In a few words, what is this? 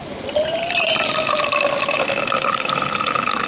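liquid pouring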